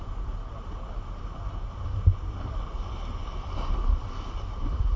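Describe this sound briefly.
River rapids rushing and splashing steadily around a raft, with wind buffeting the microphone as a low rumble.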